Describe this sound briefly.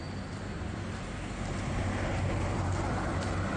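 Street traffic: a car engine is heard approaching and passing on an otherwise quiet road, its hum growing louder.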